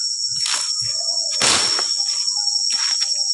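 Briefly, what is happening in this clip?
Steady high-pitched drone of forest insects, with a handful of sharp knocks scattered through it.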